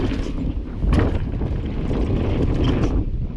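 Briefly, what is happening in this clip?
Wind buffeting the action camera's microphone over the rolling rumble and rattle of a mountain bike's tyres and frame on a leaf-covered dirt trail at speed.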